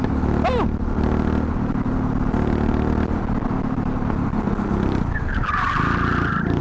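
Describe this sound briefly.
Go-kart engine running hard, heard from the driver's seat.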